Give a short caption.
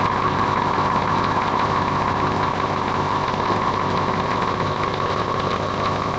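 Scania R450 truck's 13-litre inline six-cylinder diesel idling steadily.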